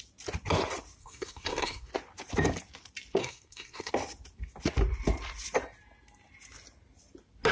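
Irregular knocks and splintering cracks as a cut cork-oak stump is worked apart along its split, then one loud sharp strike with a brief ringing tail near the end as an axe is driven into the crack.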